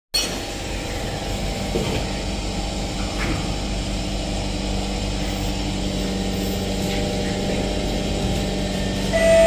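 Inside a stationary SMRT C151 train car: a steady electrical hum from the train's onboard equipment. Near the end a two-note descending chime starts, the door-closing warning before departure.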